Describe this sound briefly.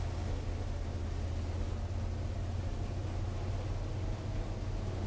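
New Holland TR70 combine with its gasoline Ford V8 engine, heard from inside the cab, running steadily under load while harvesting corn. It is a loud, even drone with a strong low hum.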